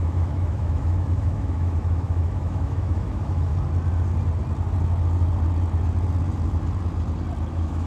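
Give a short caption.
Monster truck's supercharged V8 engine running at low revs as the truck drives slowly on dirt, a steady, low-pitched engine sound.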